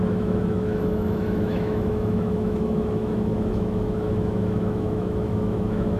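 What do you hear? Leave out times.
A steady, unchanging drone: a few held tones over a low rumble.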